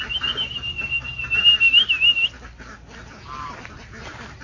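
Flock of domestic ducks and geese calling, quacking and honking in quick, overlapping calls, with a high thin wavering whistle over the first two and a half seconds. After that it quietens, with a single call about three and a half seconds in.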